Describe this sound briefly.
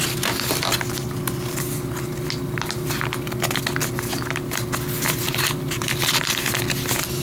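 A paper envelope being opened and handled by hand: irregular rustling, scraping and tearing of paper, with a few louder bursts, over a steady low hum.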